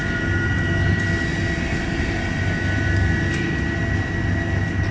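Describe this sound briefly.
Fried ice cream machine's refrigeration unit running steadily, a constant hum with a high whine over it, while a steel spatula scrapes and rolls frozen ice cream on the chilled pan, giving a few light clicks.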